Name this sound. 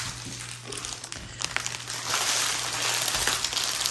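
plastic wrap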